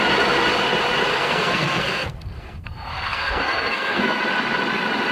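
Power ice auger drilling through lake ice, its motor giving a steady whine. It stops about two seconds in, then spins up again with a rising whine and runs on steadily.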